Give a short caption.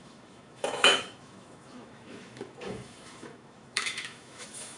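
Metal pot lid lifted off a cooking pot and set down on a gas stove top: a few sharp metal clanks.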